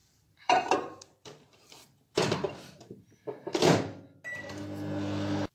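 A microwave oven being loaded and started: a few sharp knocks and clatters as the bowl goes in and the door is shut, then a short beep and the oven's steady electrical hum, which cuts off suddenly near the end.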